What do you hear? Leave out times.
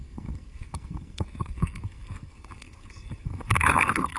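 Water sloshing and splashing against an aluminium canoe's hull and a camera at the waterline, with knocks. It comes in three noisy spells.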